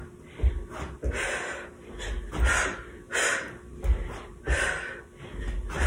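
A woman breathing hard from box jumps, in short heavy breaths about one a second. Dull thuds come as her bare feet land on a cushioned ottoman and the floor.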